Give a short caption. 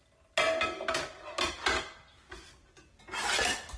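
Caraway ceramic-coated pots and lids clanking and knocking together as they are handled and a lid is tried on a pot.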